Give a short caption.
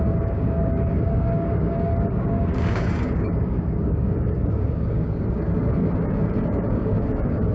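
Konstal 803N tram running along its track, heard from the driver's cab: steady running noise of the wheels on the rails and the motors.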